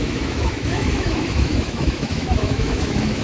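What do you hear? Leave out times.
Rainy city street ambience: an uneven low rumble of traffic with a hiss of wet road noise underneath, and faint voices.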